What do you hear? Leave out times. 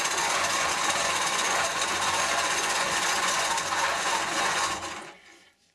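Innova long-arm quilting machine running and stitching at speed as it is guided by hand in free-motion quilting, a dense, steady mechanical chatter.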